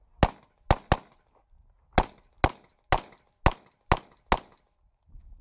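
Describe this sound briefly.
Handgun fired in a rapid course of fire.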